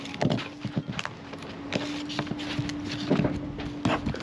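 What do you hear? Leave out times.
Plastic sheeting crackling and rustling under hands and knees as duct tape is smoothed along the seams.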